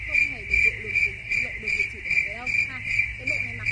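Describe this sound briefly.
Cricket-like chirping.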